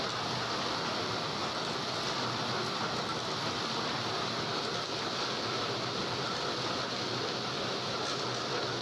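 Dog treadmill running steadily with a dog trotting on its belt: an even, unbroken noise of the moving belt and rollers with a faint low hum.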